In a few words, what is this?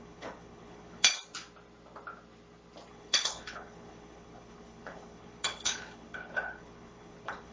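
utensil on pan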